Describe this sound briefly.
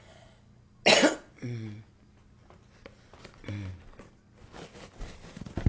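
A woman coughing.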